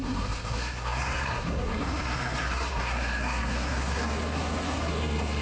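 Zetor tractor's diesel engine running steadily under load as the tractor drives across a dirt course.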